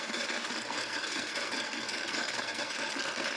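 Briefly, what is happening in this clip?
Washmatic toy washing machine running, its small motor spinning the plastic drum with cookies tumbling inside.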